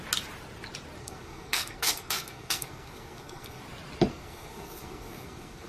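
TONYMOLY setting mist spray bottle pumped four times in quick succession, short hissing sprays of mist about two seconds in. A single sharp thump follows about four seconds in.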